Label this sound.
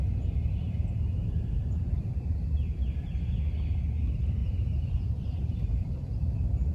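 turkey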